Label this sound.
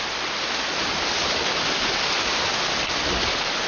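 river rapids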